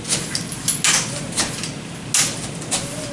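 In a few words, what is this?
crutches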